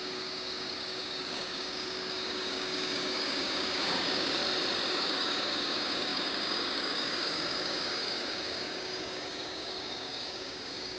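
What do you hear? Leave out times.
Honda VTR1000F Superhawk's 996 cc 90-degree V-twin engine idling steadily.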